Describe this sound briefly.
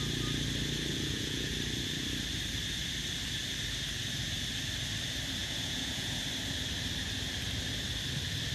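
Steady, unbroken chorus of insects buzzing at a high pitch.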